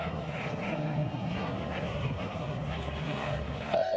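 Airliner engine noise at an airport, a steady rushing roar. About four seconds in, a loud steady beep cuts in and holds.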